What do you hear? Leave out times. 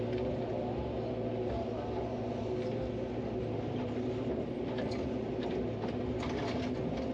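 Hydraulic excavator's diesel engine running steadily under working load.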